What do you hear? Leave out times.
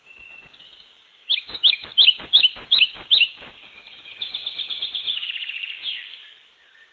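Songbirds singing.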